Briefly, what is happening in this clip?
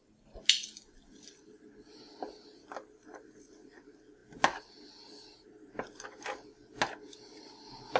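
Kitchen tongs clicking and tapping against a metal baking sheet as baked potato halves are flipped over: about fifteen irregular, sharp clicks.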